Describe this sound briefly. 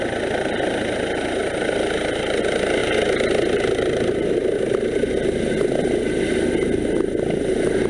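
Twin-engine police helicopter's turbines and rotor running, growing steadily louder as it comes in to a low hover over the helipad.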